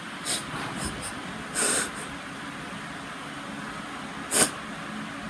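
A person sniffing a few times: short, faint sniffs, the loudest one near the end.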